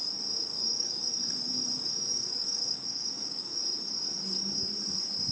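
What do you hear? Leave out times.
Night insects chirping: a high, steady, evenly pulsing trill that continues without a break.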